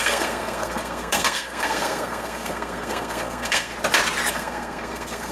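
Metal spoon stirring chicken stew in a stainless steel pot, scraping along the inside with several sharp clinks against the pot's rim and sides.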